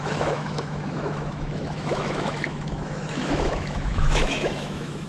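Small waves lapping against a rocky lakeshore, with a steady low hum under it and a couple of brief handling bumps near the end.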